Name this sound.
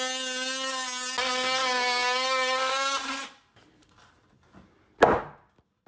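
power tool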